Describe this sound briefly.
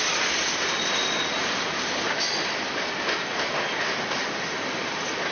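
Freight cars (double-stacked containers and autoracks) rolling past on the rails with a loud, steady rumble of wheels on track. A couple of brief, high wheel squeals cut through the noise.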